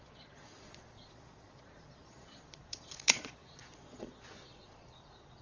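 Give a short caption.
Shell of cooked California pink crab legs being cracked by hand and snipped with kitchen shears: a string of sharp, irregular snaps and crunches.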